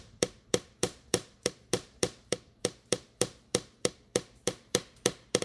Sound effects > Objects / House appliances
Pen tapping 2
pen tapping on a desk
tapping, pen, clicking, desk